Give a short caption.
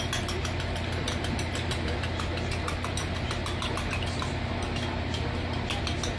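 A fork beating an egg in a small glass bowl.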